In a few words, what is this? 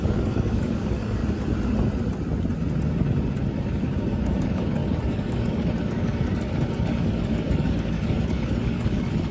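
aircraft engine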